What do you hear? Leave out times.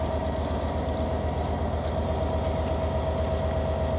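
Two coupled ScotRail Class 158 diesel multiple units arriving and running past slowly: a steady diesel drone with a held mid-pitched tone, and wheels clicking over the rails and pointwork as the train passes.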